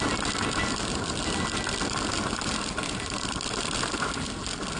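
Mountain bike ridden fast over a dirt trail, heard from a camera mounted on the bike: a steady rush of tyre and wind noise with rattling, and several sharp knocks as the bike jolts over bumps.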